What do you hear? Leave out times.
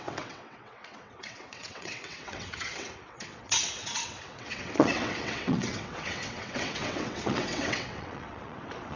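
Rummaging through a large plastic wheeled waste bin: rustling.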